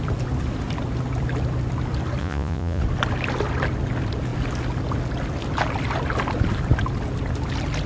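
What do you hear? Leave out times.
Water sloshing and splashing with short sharp splashes as a large inflatable vinyl pool float is pushed and folded in shallow water, over wind on the microphone and a steady low hum.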